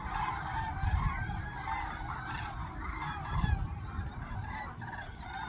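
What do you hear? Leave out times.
A large resting flock of wild geese calling all together: a dense, unbroken chorus of overlapping honks, with a low rumble underneath.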